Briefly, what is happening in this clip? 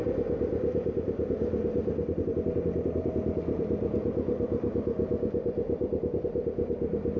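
Kawasaki Ninja 250 with an aftermarket Hedon exhaust, heard from on board.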